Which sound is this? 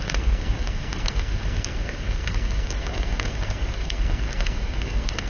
Sound effects > Natural elements and explosions
rain light hitting leaves 2
Rain lightly hitting leaves sounding also like a fire
fire, leaves, rain